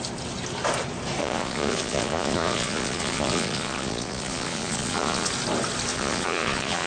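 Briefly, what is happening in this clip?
Steady machine hum under irregular knocks, clicks and swishing noises of hands-on work.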